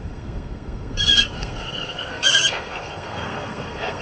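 A wading bird calls twice, about a second and a half apart, each call a short wavering note, with fainter calls between.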